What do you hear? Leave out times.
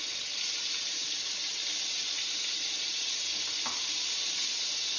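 Bacon pieces sizzling in hot olive oil in a stainless steel frying pan.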